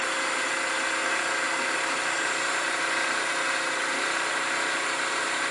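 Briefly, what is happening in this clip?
Milling machine spindle running steadily while an end mill takes the last cut along an aluminium casting held in a vise.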